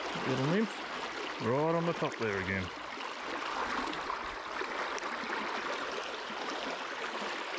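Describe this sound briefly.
Shallow river rushing steadily over a stony riffle.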